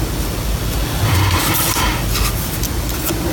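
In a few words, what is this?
paper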